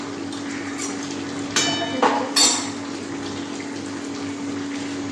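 A steady hiss with a constant low hum, broken about one and a half to two and a half seconds in by a few clinks of steel kitchen utensils, the first with a brief metallic ring.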